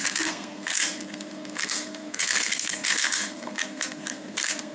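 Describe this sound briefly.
A YJ Yulong magnetic 3x3 speedcube being turned quickly by hand during a solve: flurries of rapid plastic clicking and clacking as the layers turn, with short pauses between them.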